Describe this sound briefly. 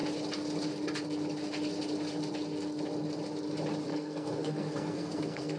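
Stainless-steel drum chicken plucking machine running: a steady motor hum with an irregular clatter as the birds tumble against the plucker fingers.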